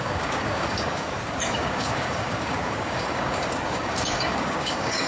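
Metal cutlery clinking lightly against a plate as food is cut and eaten: a few short, sharp clinks spread over several seconds, over a soft steady hiss.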